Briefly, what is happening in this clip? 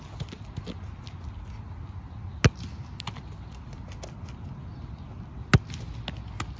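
Football being thrown and volleyed back and forth in a warm-up drill.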